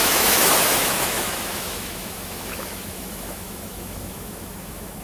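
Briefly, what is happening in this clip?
Small waves washing in on a sandy shore.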